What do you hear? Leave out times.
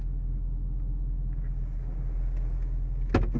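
Steady low hum inside a parked car's cabin, with sharp clicks from interior trim being handled.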